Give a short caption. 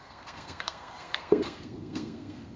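Glued timber laminations and steel-barred parallel clamps being knocked and shifted on a wooden workbench.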